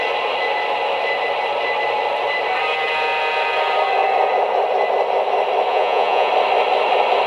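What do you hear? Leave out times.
O-gauge model trains running on three-rail track: a steady rolling clatter of wheels and motors.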